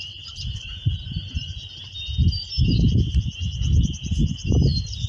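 A steady, high-pitched evening chorus of insects, with a faster pulsing trill over it in the middle. Irregular low gusts of rumble come and go underneath.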